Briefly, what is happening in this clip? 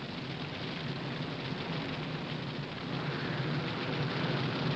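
Forest fire burning through pine timber.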